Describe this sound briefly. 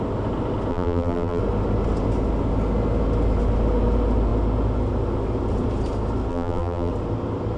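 Mercedes-Benz Citaro C2 G articulated bus under way, its engine droning with a low rumble that swells and eases as it drives. A few short clicks and rattles come through along the way.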